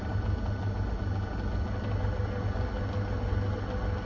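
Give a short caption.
Small metal lathe running at a steady speed, its motor and drive giving a steady low hum with a faint higher whine, a drill spinning in the headstock chuck.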